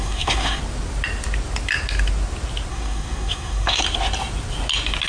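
Plastic LEGO Duplo bricks clicking and clacking as they are pressed together and set down among other bricks, several light clicks a second or so apart.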